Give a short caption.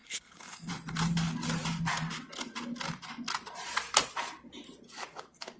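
Small scissors snipping through coloured paper, with paper crackling as it is handled. The snips and clicks come irregularly, a few of them sharper than the rest.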